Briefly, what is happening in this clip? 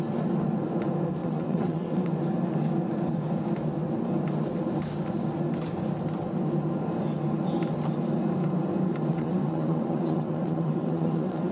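Steady cabin noise inside an Airbus A319 airliner taxiing: the engines at low taxi power and the cabin air system giving an even, low drone with a faint hum in it.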